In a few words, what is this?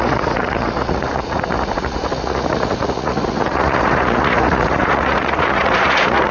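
wind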